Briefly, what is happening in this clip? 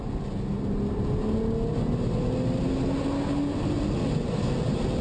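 Car engine accelerating hard, its note climbing in pitch in several steps that drop back between them, as through gear changes. It is heard from inside the car under heavy wind and road noise.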